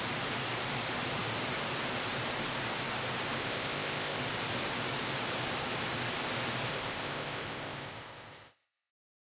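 Steady rush of water pouring down a partly frozen waterfall, fading out near the end into silence.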